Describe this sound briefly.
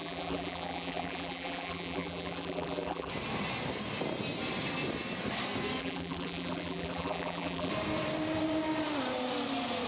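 Racing kart engines on the track, several at once, their pitch repeatedly falling and climbing again as the karts slow into and accelerate out of the corners.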